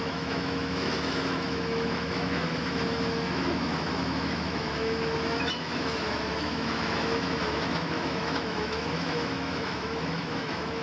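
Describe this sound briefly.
CAT 340F UHD demolition excavator with its Cat C9.3 diesel running steadily under load, a hydraulic whine wavering slightly in pitch as the long-front boom works its demolition tool. A few sharp knocks and cracks of concrete breaking stand out now and then.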